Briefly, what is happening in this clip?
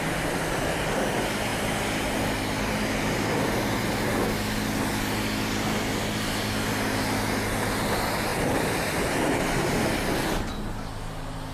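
High-pressure water jet from a self-serve car wash wand hissing and spattering against a scooter and the concrete floor, over a steady low hum.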